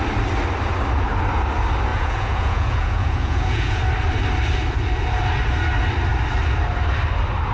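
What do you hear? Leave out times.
Boeing 777 freighter's GE90 turbofan engines at low taxi power: a steady high whine over a low hum.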